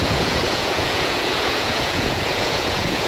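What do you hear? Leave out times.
Steady rush of surf breaking on a rocky shore, with wind buffeting the microphone.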